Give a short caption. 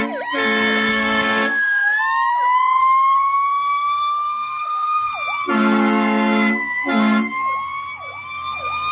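Fire engine pulling away with its siren on. The tone sags slowly.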